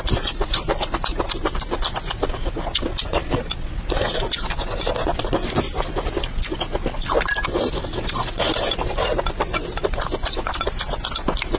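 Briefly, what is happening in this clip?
Close-up chewing of crisp bamboo shoots with rice and greens: many short, sharp, irregular crunches and mouth sounds.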